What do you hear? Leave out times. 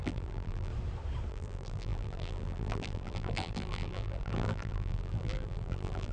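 Steady low rumble of wind and sea around a small boat.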